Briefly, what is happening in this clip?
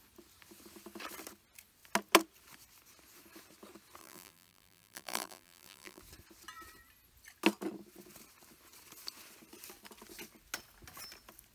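Small metal tins, a bottle, stones and a steel striker being taken out of a canvas pouch and set down on a wooden table: scattered sharp clinks and knocks with rustling of fabric and handling between them.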